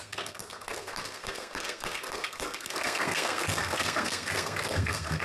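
Audience applause: a few sharp, evenly spaced claps close to the microphone, about three a second, thickening about two and a half seconds in into dense clapping from many hands.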